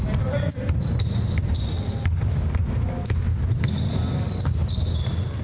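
Basketball dribbled on a hardwood court, with repeated thudding bounces and short high squeaks of players' shoes on the floor.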